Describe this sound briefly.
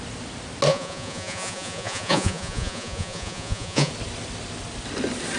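Handling of a drill mixing paddle and a plastic bucket of coating.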